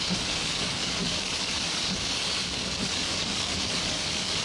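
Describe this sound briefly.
Heavy rain hammering on a car's windshield and roof, a steady dense hiss heard from inside the moving car.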